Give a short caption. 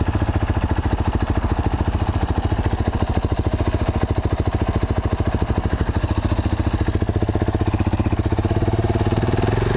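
KTM 690 Duke's single-cylinder engine, fitted with an Akrapovic slip-on and a catalyst-bypass pipe, running under light throttle at low speed. It pulses steadily, with the revs rising and falling a few times.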